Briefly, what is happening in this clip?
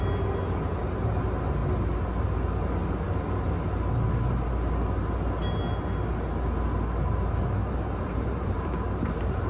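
Tokyu new 5000 series commuter train running on rails, heard from inside its front end.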